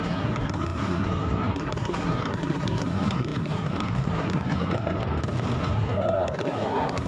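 Large fireworks display: a continuous rumble of booming shell bursts with many sharp bangs and crackles overlapping.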